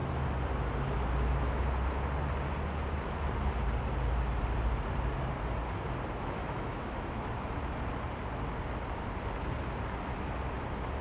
пл. Революции, Челябинск, Челябинская обл., Россия - The main square of Chelyabinsk. Lenin monument. Big traffic cars.
The main square of Chelyabinsk. Lenin monument. Big traffic cars.
Zoom F1 + XYH6